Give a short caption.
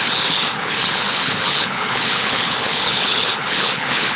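Handheld angle grinder grinding and sanding a large wooden turning on a lathe: a high whine over a rasping hiss, briefly easing off the wood again and again.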